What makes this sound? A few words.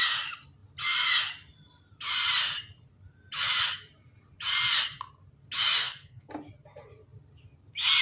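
hill myna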